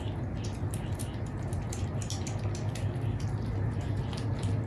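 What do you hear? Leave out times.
Cats and kittens eating dry kibble from a plate: a continuous patter of small, wet-sounding crunches and clicks of chewing, over a steady low hum.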